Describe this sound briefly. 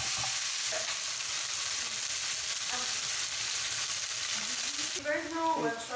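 Sliced hot dogs with onion, jalapeño and tomato sizzling in a frying pan while a wooden spoon stirs them, tapping and scraping against the pan.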